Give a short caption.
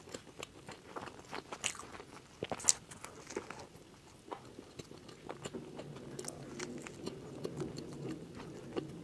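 Close-miked biting and chewing of a mammoth bun (猛犸包), a large filled bread roll, with crisp crunches on each bite over steady chewing.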